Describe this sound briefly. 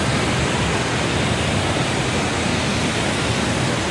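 Steady rush of flowing and falling water from a waterfall and stream.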